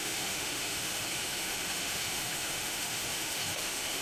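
Masala paste frying in oil in a kadai, a steady, even sizzle.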